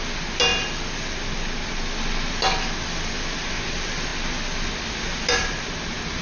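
Chicken and vegetables sizzling in a stainless steel wok as a metal spoon stirs them, with three sharp clinks of the spoon against the pan.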